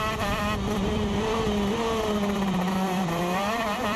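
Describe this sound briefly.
A TM KZ10 125cc two-stroke shifter kart engine heard from on board, revving high and dropping back again and again as the kart accelerates and slows through corners.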